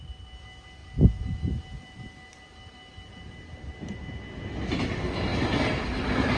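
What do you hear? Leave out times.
Dutch level-crossing bells ringing steadily, with several low thumps scattered through the first two-thirds.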